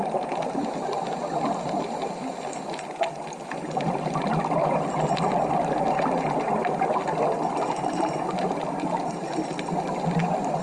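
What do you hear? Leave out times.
Steady muffled rush of water heard underwater through a camera housing on a reef dive.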